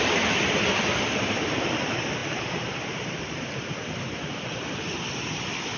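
A rocky mountain stream rushing over stones, a steady noise that eases off slightly.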